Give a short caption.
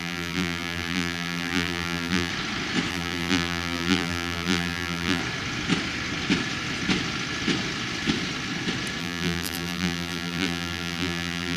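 Small square baler working behind a Massey Ferguson tractor.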